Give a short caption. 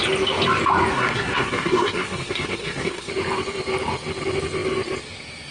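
Audience applauding.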